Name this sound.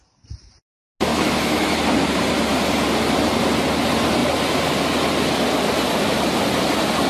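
floodwater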